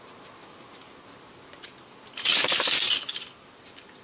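Metal tags on a cairn terrier's collar jangling in a quick rattle lasting about a second as the dog shakes its head.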